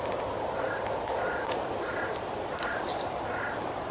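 A crow cawing in the distance, a run of about five short hoarse caws evenly spaced, with a few faint clicks.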